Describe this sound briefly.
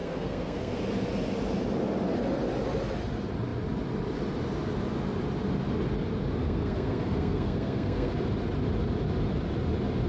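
Automatic tunnel car wash machinery heard from inside the car.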